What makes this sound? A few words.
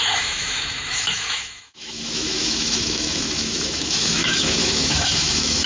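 wok stir-fry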